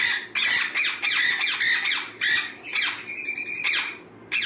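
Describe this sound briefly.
Parrots calling.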